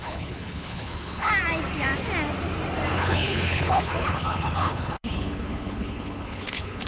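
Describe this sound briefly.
Road traffic: the engines of passing vehicles, motorcycles among them.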